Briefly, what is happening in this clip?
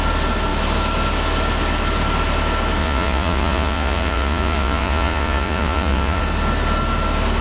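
Steady jet turbine whine over a rumble from a parked Boeing 777-200, several high tones holding one pitch with no change in level.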